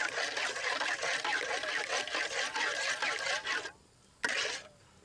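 Thick chili and tomato dipping sauce bubbling in a wok as a metal ladle stirs and lifts it. The sound cuts off suddenly about four seconds in, followed by a single sharp knock.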